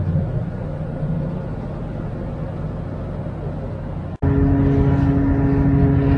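Ferry engines droning steadily, heard on deck. A little before four and a half seconds in, the sound breaks off for an instant and comes back louder, with a steady hum of several pitches over the drone.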